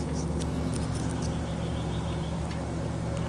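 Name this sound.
wire connector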